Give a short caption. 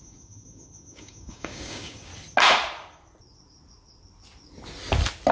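Plywood pieces knocking against each other and a hard surface as they are handled and set down.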